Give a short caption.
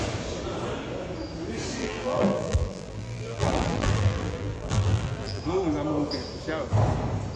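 Indistinct voices echoing in a large gym hall.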